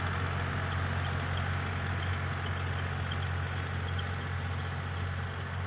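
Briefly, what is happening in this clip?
Tractor diesel engine running steadily under load while pulling a rotavator through soil.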